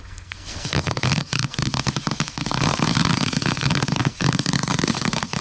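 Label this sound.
packaging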